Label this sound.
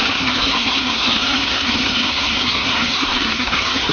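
water faucet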